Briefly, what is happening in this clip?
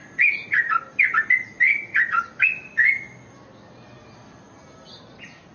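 Yellow-vented bulbul (trucuk) singing.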